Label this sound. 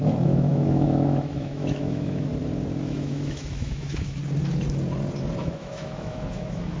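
engine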